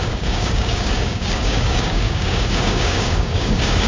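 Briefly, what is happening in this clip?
Heavy rain drumming on a car's roof and windshield, heard from inside the cabin while driving, over a steady low rumble of the car on the wet road.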